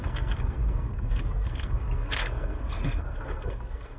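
In-cab noise of a Jeep Wrangler JK Rubicon driving on a gravel road: a steady low rumble with a few short clatters, the sharpest a little over two seconds in.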